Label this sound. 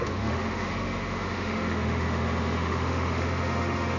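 tractor engine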